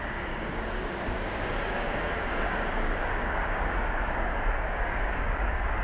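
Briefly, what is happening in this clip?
Car driving on a city street.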